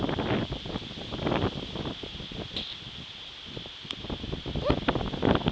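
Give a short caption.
Wind buffeting the camera's microphone in uneven gusts, a low rumble with rustling and crackles.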